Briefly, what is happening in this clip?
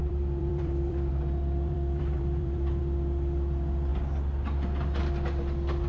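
Excavator's diesel engine running steadily with a constant low drone and a steady higher hum over it, with scattered clanks and knocks as the machine works.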